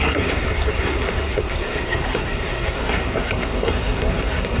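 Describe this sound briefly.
Scattered light clicks and taps.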